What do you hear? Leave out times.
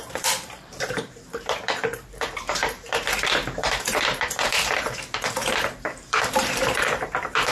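Liquid detergent glugging out of an upturned plastic bottle, its nozzle removed, into a plastic funnel: a rapid run of clicking pops as air bubbles back into the bottle.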